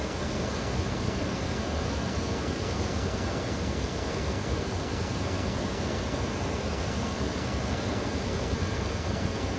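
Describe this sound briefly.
Cessna Caravan's single PT6A turboprop engine and propeller heard from inside the cockpit on approach: a steady, unchanging drone, strongest low down, with a few faint thin whines above it.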